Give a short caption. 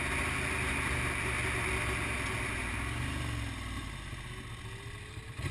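Motorcycle engine running and easing off as the bike slows.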